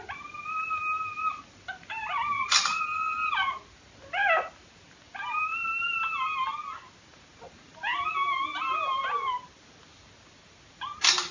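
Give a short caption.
Newborn Irish terrier puppies whining: about six long, high-pitched cries that bend up and down in pitch, with short pauses between them.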